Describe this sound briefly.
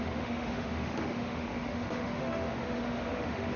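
Steady hum of a restaurant's floor-standing air conditioner, with one unchanging low tone.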